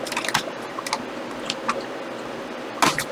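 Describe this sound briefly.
Trading cards being handled while packs are opened and the cards sorted: scattered light clicks and rustles.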